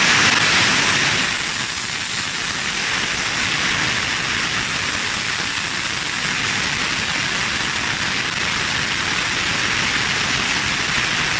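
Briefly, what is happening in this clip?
Refrigerant gas hissing steadily as it is vented out of a refrigeration compressor through a hose, emptying the system before the compressor is removed.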